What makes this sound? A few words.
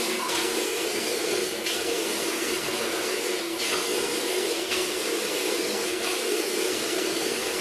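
faucet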